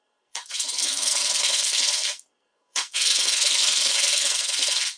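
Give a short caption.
Hacksaw cutting through a PVC pipe fitting in several runs of quick strokes with short pauses, with a few light knocks of handling in between. In the last stretch a cut PVC ring is rubbed on sandpaper by hand in steady bursts, smoothing its cut edge.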